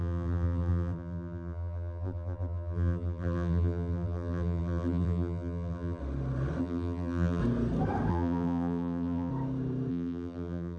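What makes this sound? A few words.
car engine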